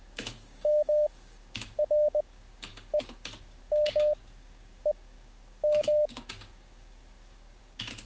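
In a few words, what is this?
Morse code tone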